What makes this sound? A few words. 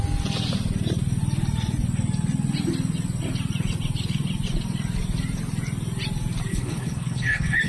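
rooster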